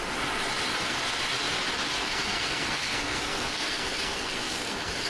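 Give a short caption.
Tamarind water frothing and sizzling in a pan of hot oil with garlic.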